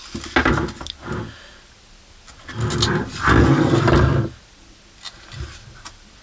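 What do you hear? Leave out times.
Handling noise from a plastic electric detail sander being turned over in the hands and its power cord moved across the bench: scattered clicks and knocks.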